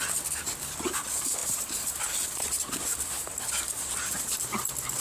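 Dogs playing, with short whimpers among scattered scuffling steps on a dirt path.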